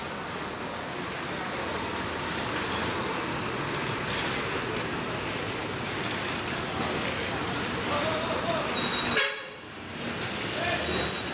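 Diesel bus engines running and moving past close by, a steady rumbling traffic noise that builds slightly as a coach draws alongside. About nine and a half seconds in there is one sharp knock, the loudest moment, after which the level briefly drops.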